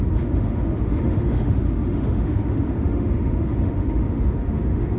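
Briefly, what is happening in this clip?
Cabin noise of an Airbus A320 on its landing run, heard inside the cabin over the wing: a steady low rumble of the jet engines and the wheels on the runway.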